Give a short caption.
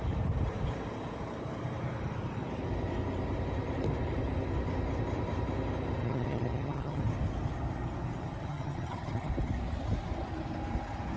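Detroit Diesel Series 60 12.7-litre truck engine idling steadily, a continuous low rumble heard from behind the cab.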